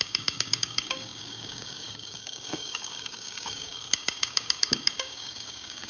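Clockwork of a vintage Marx "Space Bee" wind-up toy. Two runs of rapid ratchety clicking, near the start and again past the middle, sound over the steady high whir of the wound spring motor running.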